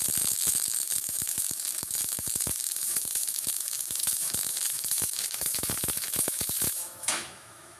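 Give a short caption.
MIG welding arc from a MultiPro MIG-MMA/TIG 160 AS-MZ inverter welder.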